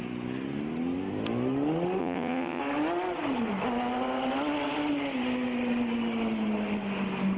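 Yamaha YZF-R6 600 cc inline-four engine in a lawn mower, revving up with a rising pitch for about three seconds. Its pitch dips sharply just after three seconds in, then falls slowly as the revs come down.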